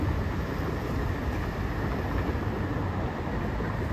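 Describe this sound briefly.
Union Pacific freight train of tank cars rolling past.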